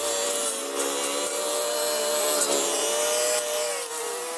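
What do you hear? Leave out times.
Brush cutter motor running at high speed while the line cuts through dense weeds and vines, its pitch wavering as it bites into the growth.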